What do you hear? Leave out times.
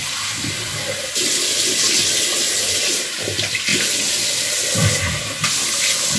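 Water running from a bathroom tap into a sink, with irregular splashing as a face is wetted with it before shaving.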